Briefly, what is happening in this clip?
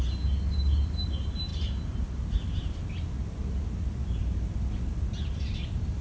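Small birds chirping and twittering in short high notes over a steady low outdoor rumble.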